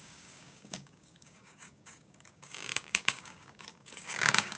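Paper rustling as a picture book's page is handled and turned, with a few soft clicks and then a louder swish of the page near the end.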